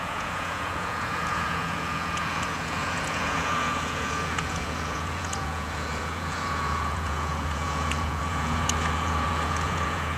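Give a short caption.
Steady outdoor background noise: a low rumble under a hiss, with a faint steady high whine and a few faint ticks.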